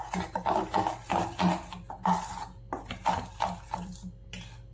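Metal spoon whisking egg, flour and arrowroot powder into a batter in a stainless steel bowl: quick, uneven clinks and scrapes of the spoon against the bowl, about three strokes a second, stopping shortly before the end.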